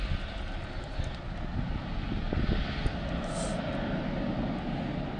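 Aircraft engine noise, steady and low, with wind gusting on the microphone near the start.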